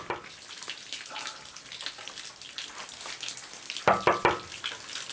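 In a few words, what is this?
window knock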